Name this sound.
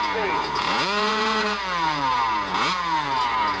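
motorcycle engine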